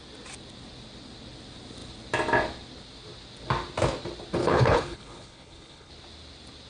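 Hard plastic quadcopter body knocking and clattering on a wooden tabletop as it is handled and turned over, in three short bursts of knocks a little over a second apart, the last the loudest.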